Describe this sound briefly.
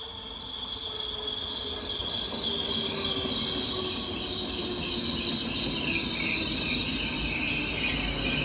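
Czech Railways class 471 City Elefant double-deck electric unit coming in along the platform.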